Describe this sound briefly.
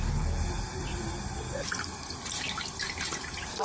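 Pomegranate juice wrung by hand from pulp in a cloth bag, with wet squelches and juice dripping and spattering onto a perforated steel strainer tray.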